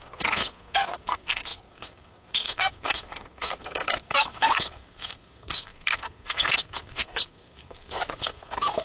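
Gear being handled in a fibreglass dinghy: an aluminium pole knocking and rubbing against a wooden holder and the boat's hull, giving a quick run of light knocks, scrapes and short squeaks that die away near the end.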